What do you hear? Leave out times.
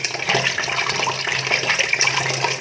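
Steady running and splashing water, like a tap or inflow pouring into a shallow fish tank, with a low steady hum underneath.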